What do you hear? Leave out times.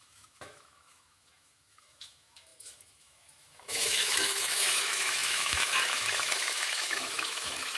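Sliced onions and green chillies frying in hot oil in a metal pot.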